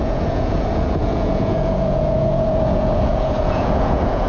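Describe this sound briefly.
Motorcycle engine running at road speed on an expressway, its note drifting up and down a little with the throttle, over a steady rush of wind and road noise.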